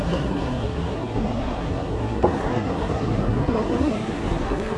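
Wind buffeting the microphone over surf washing and breaking against sea rocks, a steady rough rumble.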